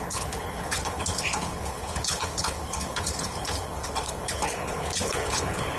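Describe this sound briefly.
Chickens pecking at feed: irregular sharp taps of beaks against a ceramic feed bowl and the coop floor, with a few louder taps.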